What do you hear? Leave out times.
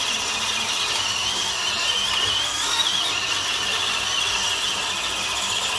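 Small electric motor and gearbox of a WPL B-1 RC military truck whining, first in short bursts of throttle.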